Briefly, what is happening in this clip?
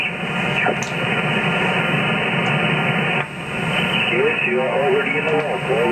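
HF transceiver's speaker on 27.590 MHz upper sideband: a steady hiss of band noise, cut off above about 3 kHz by the receive filter, with faint, garbled sideband voices drifting in and out and a few brief dips in level.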